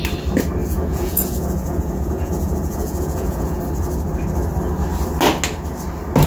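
A few sharp plastic clicks from a spice bottle's red flip-top shaker cap being handled, the loudest two near the end, over a steady low hum.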